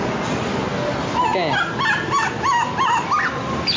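An animal's high-pitched cries: a run of about seven short calls, each gliding up and down, over a steady background hum.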